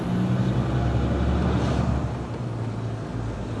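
Iveco HGV's engine and road noise heard inside the cab while driving, a steady low drone that swells slightly in the middle.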